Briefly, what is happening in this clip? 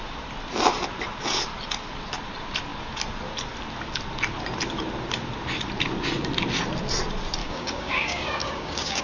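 Chopsticks clicking against a rice bowl and a person chewing and slurping mouthfuls of rice with braised pork belly.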